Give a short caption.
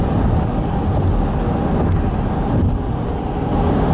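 Tyre and road noise inside a moving car on a concrete highway and an elevated ramp: a steady low rumble.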